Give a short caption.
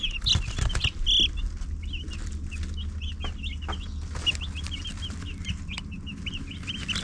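A brood of baby chicks peeping constantly, with many short high peeps overlapping one another. Scattered sharp taps and knocks run through it, and a low steady hum sits underneath.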